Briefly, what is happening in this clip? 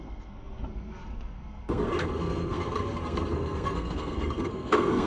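A car collides with a box truck.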